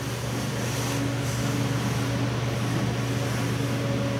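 A steady low machine hum, with a couple of faint clicks of small parts being handled about a second in.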